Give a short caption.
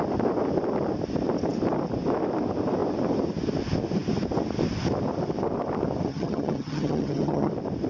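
Wind blowing across the microphone: a steady low rumble of noise.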